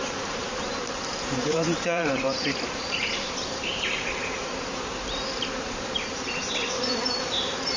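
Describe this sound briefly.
Honeybee colony humming steadily from an open hive.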